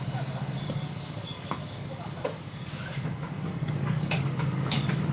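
Heavy cleaver chopping goat meat on a wooden tree-stump block: sharp knocks, a few spread out and then several in quick succession in the second half. A steady low rumble runs underneath.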